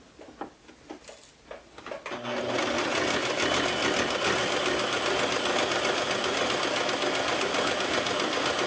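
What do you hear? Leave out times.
Inexpensive Singer domestic sewing machine sewing a stretch stitch.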